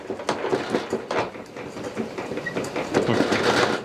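Hand-cranked four-frame stainless steel honey extractor spinning, its drum and gearing rattling in a repeated clatter. The machine is not anchored and shakes on the soft ground as it turns.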